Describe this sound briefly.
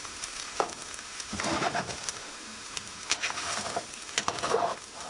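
Slotted spatula stirring and tossing penne with minced meat in a non-stick frying pan, with irregular scrapes and clicks over a soft, steady sizzle of the food frying.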